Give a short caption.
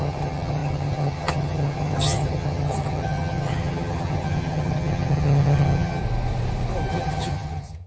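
Car cabin noise while driving.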